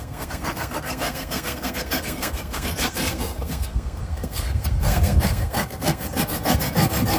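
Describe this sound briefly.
Hand saw cutting through a long plastered quoin section with steady back-and-forth rasping strokes, in several runs broken by brief pauses.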